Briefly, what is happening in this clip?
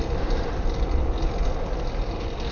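Road bike on 25 mm Gatorskin tyres rolling over rough pavement: a steady rumble from the tyres and wind on the microphone, with scattered knocks and rattles from the bumps.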